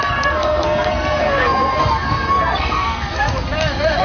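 Many children's voices shouting and calling out at once over crowd chatter, with a couple of long drawn-out shouts in the first two seconds.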